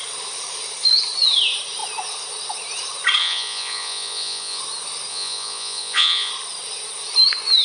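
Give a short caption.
Philippine trogon (Harpactes ardens) calling.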